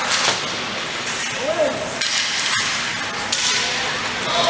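Ice hockey game sounds: a steady arena din of voices, with a few sharp clacks of sticks and puck striking.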